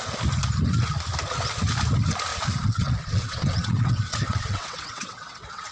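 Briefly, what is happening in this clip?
Muddy water sloshing and splashing around water buffaloes as they wade and step through a shallow canal, in irregular surges.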